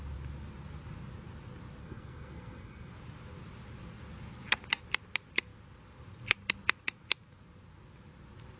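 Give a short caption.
Low steady rumble of a distant engine or road traffic.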